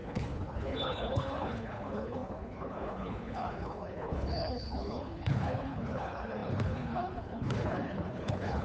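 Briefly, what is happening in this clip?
Indistinct chatter of players in a reverberant sports hall, with a basketball bouncing on the court in scattered knocks and a couple of brief high squeaks.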